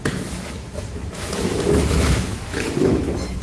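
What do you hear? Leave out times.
Cardboard packaging being handled and opened by hand: irregular scraping and rustling with scattered knocks.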